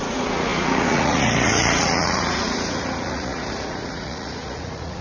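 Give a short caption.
Jet engines of an Airbus A320neo-family airliner running at taxi power as it rolls past.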